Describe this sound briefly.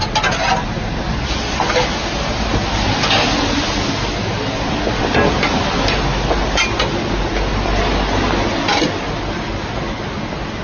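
Steady frying sizzle from a hot flat-top griddle where bread is toasting under a steel press, with scattered sharp knocks and clinks of metal tools against the griddle plate.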